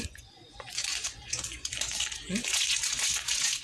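Raw lettuce leaf being bitten and chewed close to the microphone: a run of quick, crisp crunching crackles that starts about a second in and grows busier toward the end.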